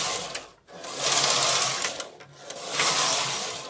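Carriage of a Silver Reed punchcard knitting machine pushed back and forth along the needle bed, knitting rows of lace: three rattling sweeps of just over a second each, with a short pause at each turn.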